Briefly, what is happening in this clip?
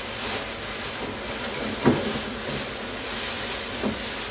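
Spicy tomato and mussel sauce bubbling in a pan over a high gas flame as it reduces: a steady hiss with a few sharp pops.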